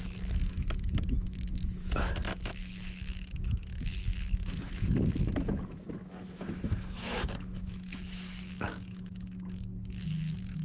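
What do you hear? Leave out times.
Spinning reel working against a hooked fish: the drag ticking and buzzing as line is pulled off, between spells of the handle being cranked.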